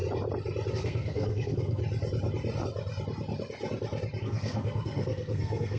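Golden Temple Mail express train running at speed, heard from a window seat inside the coach: a steady low rumble of wheels on the rails with fast, dense rattling over it.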